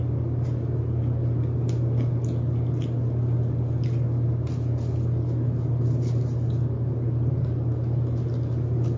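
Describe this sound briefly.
A person eating crispy broasted (pressure-fried) chicken close to the microphone, with scattered bites, crunches and chewing. A steady low hum runs underneath.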